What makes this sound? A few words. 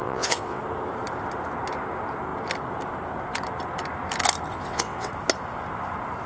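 clicks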